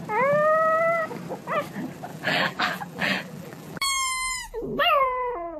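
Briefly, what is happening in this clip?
Puppies howling.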